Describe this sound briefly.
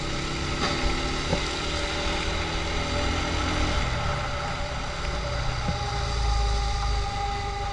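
Motorcycle engine running while riding through city traffic.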